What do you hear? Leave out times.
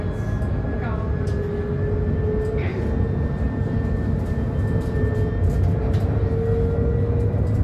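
Light rail tram heard from inside the car: a steady rumble from the running gear, with an electric motor whine that dips slightly.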